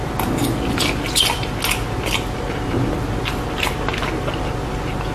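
A person chewing a mouthful of roast chicken, with scattered small clicks and smacks, the most distinct about one to one and a half seconds in.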